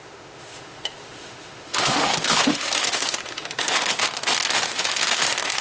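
Clear plastic bag of model-kit parts crinkling and crackling as it is handled, starting about one and a half seconds in.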